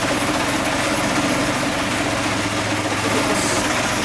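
Small petrol engine of a belt-driven cassava grater running steadily with an even hum.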